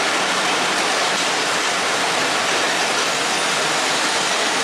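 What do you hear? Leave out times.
Broad-gauge passenger coaches of the Rupsha Express rolling past alongside the platform: a steady rush of wheels running on the rails.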